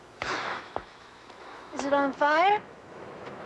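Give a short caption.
Short voiced utterances, in bits too brief to make out as words.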